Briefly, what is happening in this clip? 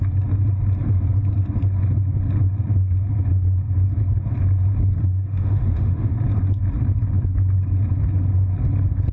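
Loud, steady low rumble of a bicycle riding over pavement, picked up by a camera mounted on its seat post: road vibration and wind noise on the microphone.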